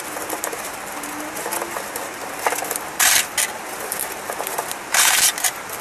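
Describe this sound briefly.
Wooden bamboo skewers clicking and scraping against one another and the plastic pipe rings as they are pushed into a tightly packed bundle by hand: irregular light clicks and short scratchy rustles.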